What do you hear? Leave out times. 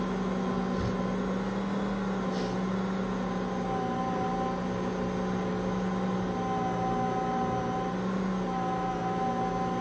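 A few clicks.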